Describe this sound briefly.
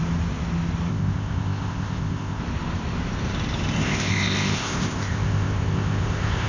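City bus engine running, heard from inside the bus, with the noise of traffic alongside.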